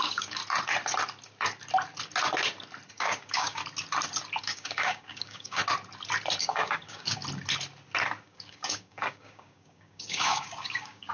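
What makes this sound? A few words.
water splashing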